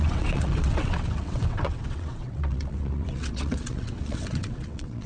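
Pickup truck engine running, a steady low rumble heard from inside the cab, with scattered sharp clicks and knocks over it.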